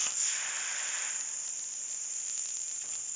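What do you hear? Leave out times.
Plasma torch of a Torchmate CNC table cutting steel plate: a steady, loud hiss of the arc and air jet.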